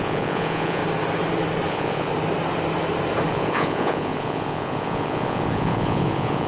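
Diesel engine of a Hitachi tracked excavator running steadily as it digs, with two sharp knocks about three and a half seconds in.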